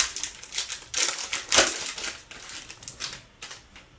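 Foil wrapper of a trading-card pack torn open and crinkled by hand: a run of crackling rustles, loudest a little under two seconds in, dying away near the end.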